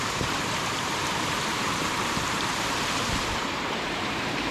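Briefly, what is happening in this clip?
Water rushing steadily over piled rocks, a small cascade of white water spilling into a river.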